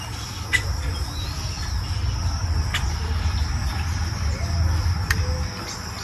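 Steady insect trilling with a few short, high chirps, over a low rumble that swells through the middle and eases off near the end.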